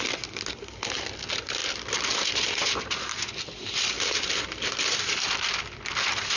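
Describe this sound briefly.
Clear plastic sheets crinkling and rustling in irregular bursts as they are pulled out from between the pages and off the covers of a freshly glued hardcover book, with the book's pages and covers being handled.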